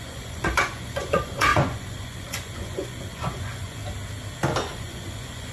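Kitchen items being handled: four or five short sharp clicks and knocks, the loudest about one and a half seconds in, over a low steady hum.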